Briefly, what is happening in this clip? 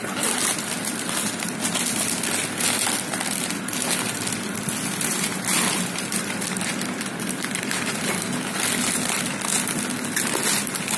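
Plastic mailer bag and clear plastic packing wrap crinkling and rustling as they are handled and unwrapped by hand, in irregular bursts.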